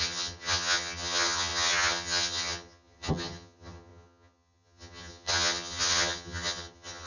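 Foil wrapper of a 2023 Bowman Draft Jumbo pack of baseball cards being torn open and crinkled by hand, in rustling bursts with a short pause about halfway through.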